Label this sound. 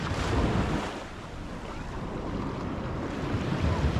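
ocean waves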